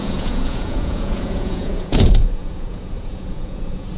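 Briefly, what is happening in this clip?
Car door being opened and slammed shut.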